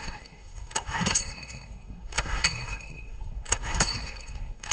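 Small gasoline engine on a syrup transfer pump being cranked over about four times at roughly one-second intervals without firing. It has sat unused since spring, and its carburetor is clogged and needs cleaning out.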